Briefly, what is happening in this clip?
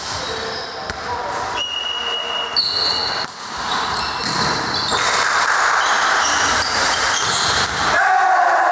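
Volleyball rally in a sports hall: the ball struck with repeated thuds among short high squeaks and players' voices, echoing in the hall.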